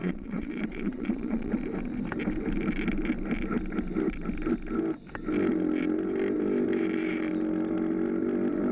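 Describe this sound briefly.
Electric drive motor of a small Power Racing Series kart whining as it laps, heard from on board.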